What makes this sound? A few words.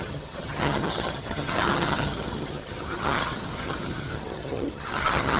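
skis on snow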